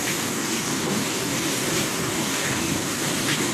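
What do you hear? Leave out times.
LPG gas burner running steadily under a large aluminium pot of heating oil, a continuous rushing hiss with a few faint ticks.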